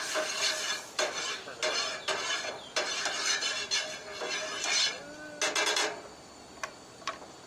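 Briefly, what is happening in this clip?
A spork scraping and stirring around a small oiled frying pan on a hot camp stove, the pan ringing faintly under the strokes.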